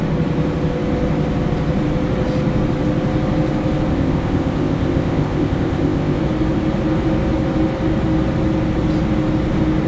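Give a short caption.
Inside a moving MAN A20 Lion's City Ü city bus, heard from the rear seats: a steady diesel engine and driveline rumble with road noise.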